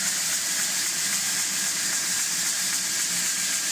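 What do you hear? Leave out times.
Band sawmill running steadily, a constant high hiss over a machine drone.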